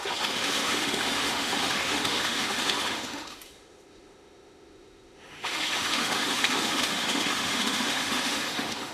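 Water gushing from a chrome cross-handle wall tap into a plastic bucket, turned on twice for about three seconds each; each flow starts suddenly and tails off as the tap is closed.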